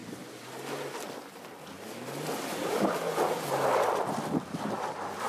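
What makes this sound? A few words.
car engine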